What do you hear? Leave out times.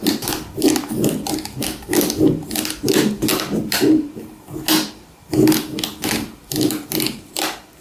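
Small neodymium magnetic balls clicking as they snap together, an irregular stream of sharp clicks.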